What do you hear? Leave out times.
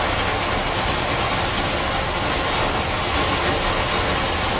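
Small cone fountain firework (anar) from Sunrise Fireworks' Wonder Series burning, its jet of sparks giving off a steady hiss.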